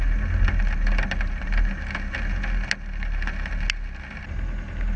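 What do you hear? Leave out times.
Land Rover Discovery 300Tdi's 2.5-litre four-cylinder turbodiesel running under load as the 4x4 crawls over mud and rocky track, heard from the bonnet, with scattered sharp clicks.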